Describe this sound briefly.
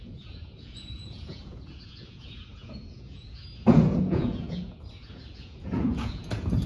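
Small birds chirping high in the arena roof in short, repeated chirps.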